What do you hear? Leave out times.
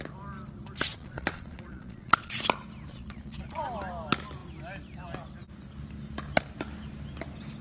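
Pickleball rally: sharp, hollow pops of solid paddles striking a plastic pickleball.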